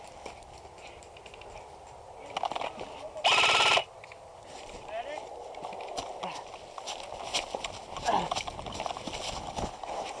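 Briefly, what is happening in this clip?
Systema PTW airsoft rifle firing close to the microphone: groups of two to ten quick shots.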